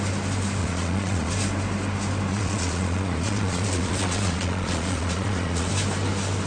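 A steady low electrical hum, with faint crinkles and small clicks as a probe in a clear plastic cover is handled.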